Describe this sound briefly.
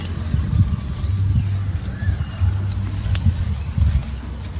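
Dry grass and reed stalks rustling against a handheld microphone.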